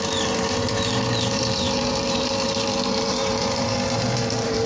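Miyako battery-powered electric gallon water pump running with a steady motor hum while water streams through its hose into a plastic bottle with a steady hiss. A few short high chirps come in the first couple of seconds.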